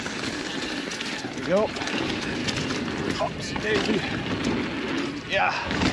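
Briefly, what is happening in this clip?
Orbea Occam LT mountain bike ridden fast down a steep, rocky dirt trail: continuous tyre roar and rattling of the bike over rock and dirt, with wind buffeting the microphone.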